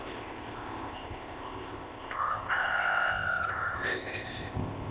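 Rooster crowing once, a drawn-out crow that starts about two and a half seconds in and lasts two to three seconds.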